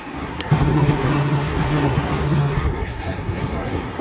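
A motor vehicle's engine running close by, a steady low hum that comes in about a second in and fades before the end.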